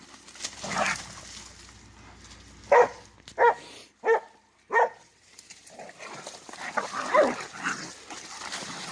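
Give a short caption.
Blue Lacy dog barking in short, sharp barks, about fourteen of them in uneven bursts and often in quick pairs, as it holds a cornered wild animal at bay.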